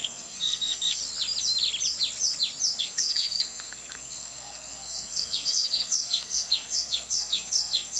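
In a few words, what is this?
bird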